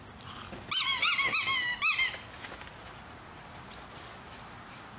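A squeaky dog-toy ball squeaking rapidly, about seven high squeaks in quick succession as a dog chomps on it, each squeak rising and falling in pitch.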